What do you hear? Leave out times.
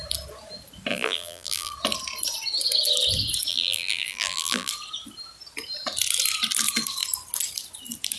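Small wild birds feeding at a feeder: frequent sharp clicks of beaks pecking at seed.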